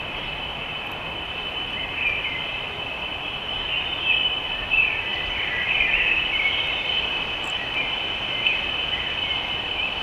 A hidden place
An island in the river
the city is all around
still
the river is listening
to what is thrown into it
to people long ago
and far away
to the one
who came
to listen alongside
even
to you